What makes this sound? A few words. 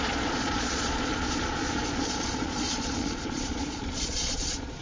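cooking pot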